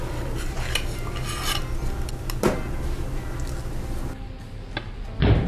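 Metal pie server and fork scraping and clinking against a plate as a slice of strawberry cheese pie is lifted and pushed onto it. There are a few light clinks and two sharper ones about three seconds apart; the last, near the end, is the loudest.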